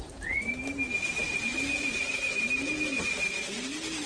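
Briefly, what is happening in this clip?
Racing pigeons at the loft cooing over and over, with wing flaps as birds lift off the roof.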